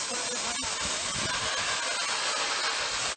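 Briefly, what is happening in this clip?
Steam hissing loudly from the open cylinder drain cocks of the 1866 narrow-gauge 0-4-0 tank locomotive Dolgoch as it moves off, clearing water from the cylinders.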